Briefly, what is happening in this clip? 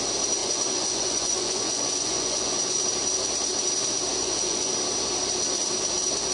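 Flux-cored arc welding: the arc running without a break as a loud, steady hiss with a thin high-pitched tone held throughout.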